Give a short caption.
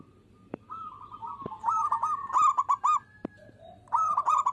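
Zebra dove (perkutut) singing: rhythmic, staccato cooing phrases repeated one after another.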